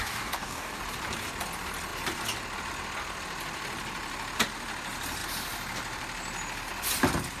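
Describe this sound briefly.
Peterbilt automated side-loading garbage truck running while its hydraulic arm grabs, lifts and empties a recycling cart into the hopper. A string of sharp knocks and clatters is heard as the cart is gripped, shaken out and set back down.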